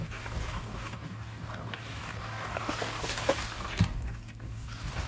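Fishing boat on the water: a steady low motor hum, with scattered small knocks and a rushing noise that swells around the middle.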